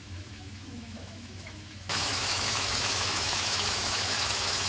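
Chicken and potato curry sizzling loudly in a wok on a gas stove as the meat is fried down in its spices. The sizzle sets in suddenly about two seconds in, after a quieter stretch.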